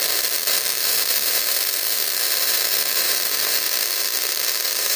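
MIG welding arc running steadily as a continuous, even hiss while the torch is pushed forward along the bead under CO2 shielding gas.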